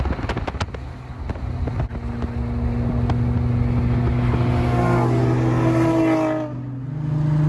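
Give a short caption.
Nissan 350Z's V6 heard from inside the cabin while driving, a steady engine drone under road noise.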